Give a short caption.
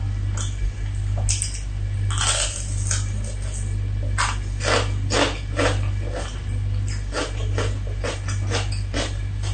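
Close-up chewing and crunching of crisp food, most likely raw red bell pepper.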